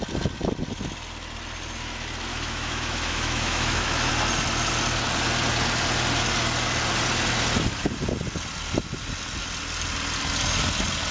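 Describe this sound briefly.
A 2012 Chevrolet Camaro SS's 6.2-litre V8 idling steadily, heard close up with the hood open.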